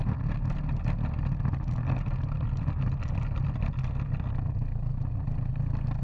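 12-volt Kawasaki ride-on toy four-wheeler driving along: a steady low drone from its electric drive, with constant rattling and rumble from the hard plastic wheels rolling over pavement.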